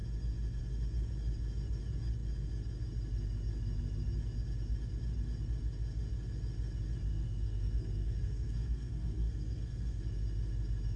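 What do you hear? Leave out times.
Ram pickup truck's engine running at a steady idle, heard from inside the cab as the truck creeps along at low speed.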